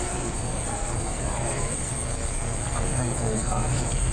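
Crickets chirping in a steady, continuous high-pitched trill over low background noise.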